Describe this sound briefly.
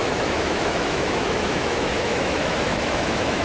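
Beas River water flowing steadily past a stony bank.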